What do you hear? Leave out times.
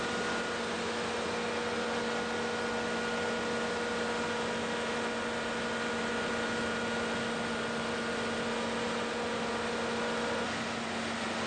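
300 kW Generac standby diesel generator set running steadily at its rated 1800 rpm, a constant engine drone with a hum and a faint high whine.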